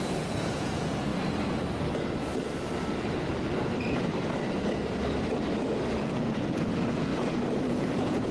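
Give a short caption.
JR West 283 series limited express electric train pulling into a station platform. Its wheels run over the rail joints with short high squeals, and a low hum falls slowly in pitch as it slows.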